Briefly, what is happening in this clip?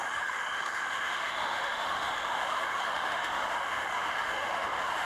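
Water jet shooting up from a ground pipe, a steady loud rushing hiss of spray splashing down onto the flooded grass.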